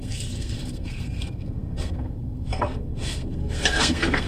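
Water poured from a glass into a wok of chicken in sauce, then a metal spoon stirring and scraping against the wok, with several light clinks in the second half.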